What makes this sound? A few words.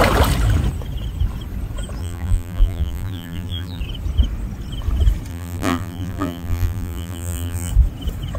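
fish splash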